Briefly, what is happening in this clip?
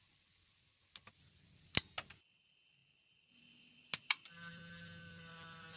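Sharp clicks and snips of small cutting pliers clipping a thin PVC strip.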